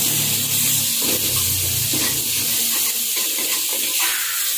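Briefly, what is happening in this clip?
Ground spice paste with galangal, ginger and kaffir lime leaves sizzling steadily in hot oil in a wok.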